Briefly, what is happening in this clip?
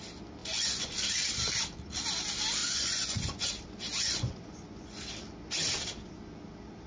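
Electric motor and gear train of an FMS FCX10-based RC rock crawler whirring in short, irregular throttle bursts with brief pauses between.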